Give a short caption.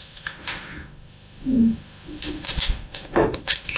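Chocolate bar wrapper being crinkled and torn open close to the microphone.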